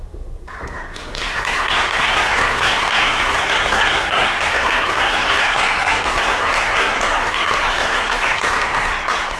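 Audience applauding. The applause starts about half a second in, grows fuller within another second, and then holds steady.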